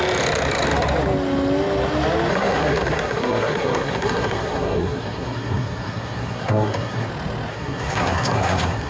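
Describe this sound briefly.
Caterpillar 289D compact track loader's diesel engine running as the machine drives.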